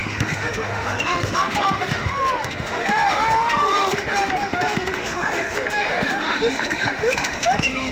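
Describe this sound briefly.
Outdoor pickup basketball game: many voices of players and spectators talking and calling out at once, with a basketball bouncing on the asphalt court and players' running feet.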